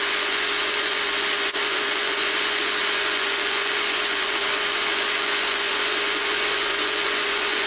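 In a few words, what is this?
food processor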